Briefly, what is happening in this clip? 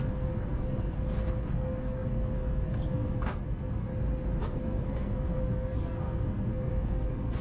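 Airbus A321neo cabin noise during descent: a steady rush of airflow and engine drone with a thin, steady hum, and scattered faint clicks.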